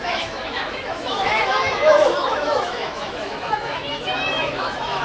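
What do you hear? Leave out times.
Many overlapping voices chattering around a football pitch.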